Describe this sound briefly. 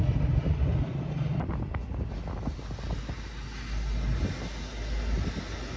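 A tracked excavator's diesel engine runs steadily under the hiss of an oxy-fuel cutting torch working on steel.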